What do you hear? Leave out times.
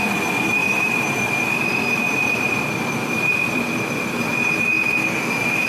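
Ford Raptor V8 with a ProCharger centrifugal supercharger running, the supercharger giving a loud, high, steady whine over the engine.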